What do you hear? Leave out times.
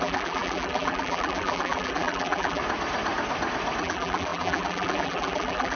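Gardner diesel engine in a narrowboat's engine room idling steadily, with a fast, even knocking beat.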